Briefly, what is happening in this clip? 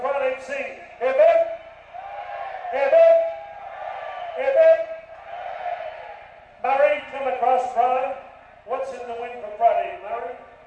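A man speaking into a microphone in the ring, thin and muffled so that the words are hard to make out.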